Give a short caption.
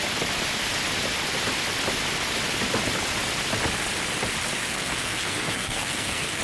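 Hailstorm: hailstones pelting down on the ground and grass in a loud, dense, steady clatter of small impacts.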